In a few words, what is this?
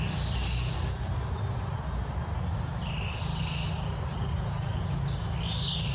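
insects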